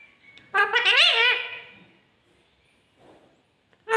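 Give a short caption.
A rose-ringed parakeet (Indian ringneck) vocalizing in four short bursts of high, squawky, speech-like chatter, each bending up and down in pitch.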